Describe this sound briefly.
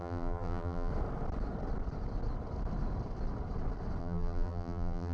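Royal Enfield motorcycle running at highway speed, its engine under a steady rush of wind on the microphone.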